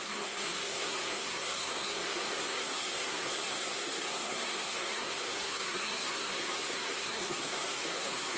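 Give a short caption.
Bopcal high-speed hair dryer running steadily: an even, unbroken rush of air with faint steady tones in it.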